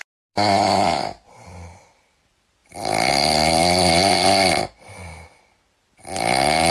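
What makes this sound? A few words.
chewing, snoring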